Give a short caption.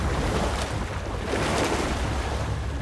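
Two bull hippos fighting in water: heavy, continuous splashing and churning in repeated surges, with a deep rumble underneath.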